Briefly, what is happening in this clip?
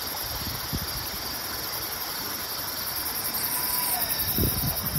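A steady chorus of insects chirping in the grass, a high, fast, even pulsing.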